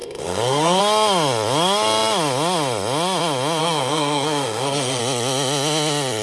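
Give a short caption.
Two-stroke gas chainsaw cutting through the trunk of a large fir. The engine holds steady at high revs in the cut.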